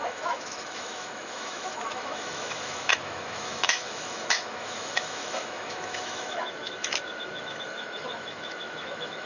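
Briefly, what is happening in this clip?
Small metal speaker binding-post parts clicking and clinking in the hands as they are screwed together and fitted into a panel.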